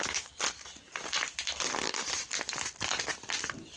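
Homemade paper squishies crinkling as they are handled: irregular crinkles and crackles of paper, stopping just before the end.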